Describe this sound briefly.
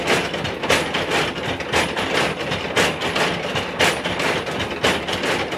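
Motor-driven stamp mill pounding dried red chili pepper, its row of pestles rising and falling into the mortars. It keeps up a steady, fast knocking rhythm that sounds like a train running.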